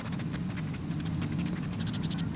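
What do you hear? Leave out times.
A pencil's rubber eraser rubbed back and forth on notebook paper in rapid scratchy strokes, erasing a pencil sketch, over a steady low hum.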